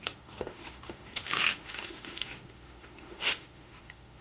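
Close-up chewing of pizza: soft mouth clicks and crunches of crust, with a louder stretch of crunching about one and a half seconds in. A sharp crackle about three and a half seconds in as a slice is lifted off the paper-lined box.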